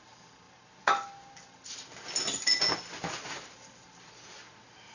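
Small metal parts and tools clinking: one sharp metallic clink about a second in, then a second and a half of quick clinks mixed with rustling, with paper being handled.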